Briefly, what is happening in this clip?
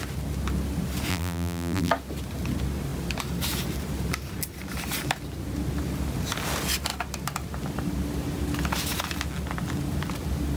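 Handling noise from a Nokia 1260 mobile phone being picked up off a wooden table and turned in the hand: scattered plastic clicks, taps and rubbing over a steady low hum.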